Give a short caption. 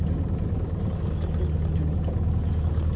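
Evinrude 115 outboard motor idling steadily, a low even hum.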